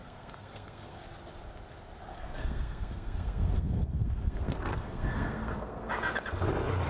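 Honda Hornet inline-four motorcycle engine, quiet at first, then a low running rumble that starts about two and a half seconds in and carries on.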